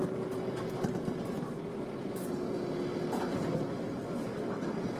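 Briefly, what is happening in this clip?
Tram running on its rails, heard from inside near the front: a steady hum under the running noise, with scattered clicks and knocks of the wheels over the track.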